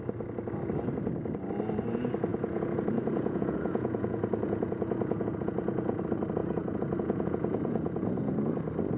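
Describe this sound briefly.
Dirt bike engines running at idle close by, a steady buzzing drone.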